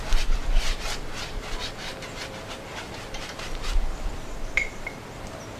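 A brush scrubbing paint onto a stretched canvas in quick, rhythmic strokes, about four a second, thinning out after the first few seconds.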